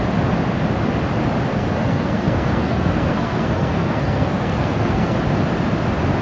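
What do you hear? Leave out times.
Steady rush of heavy ocean surf breaking.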